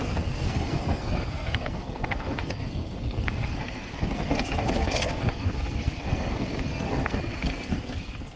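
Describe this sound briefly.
Wind buffeting the microphone over the rumble and rattle of a Trek Fuel mountain bike riding fast down a dirt trail, with scattered knocks from bumps.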